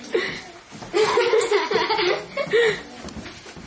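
Girls laughing: a short sound just after the start, then a longer run of laughter lasting about two seconds.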